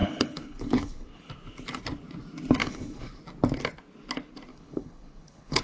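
Screwdriver tightening a brass terminal screw on a plastic Wi-Fi wall switch. Irregular light clicks and scrapes come from the tip working in the screw head and the switch being handled.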